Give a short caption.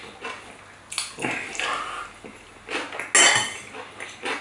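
Metal fork clinking and scraping against a ceramic salad bowl while cucumber salad is picked up, in scattered short strokes.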